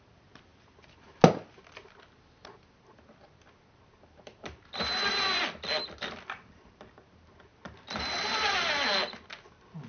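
Cordless drill-driver driving screws into a wooden bed-stop block: two runs of about a second each, about four and a half and seven and a half seconds in, with the motor's pitch falling under load. A sharp knock about one and a half seconds in.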